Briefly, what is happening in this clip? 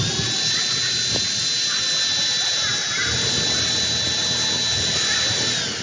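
Electric drill running at full speed as it bores into the sheet roofing of a pigeon cage.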